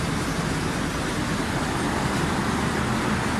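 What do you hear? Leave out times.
Tortilla production line machinery running: a steady whir and hum from the conveyor drives, unchanging throughout.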